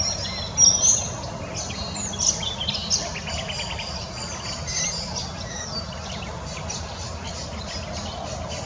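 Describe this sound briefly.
Small birds chirping and trilling repeatedly over a steady low rumble.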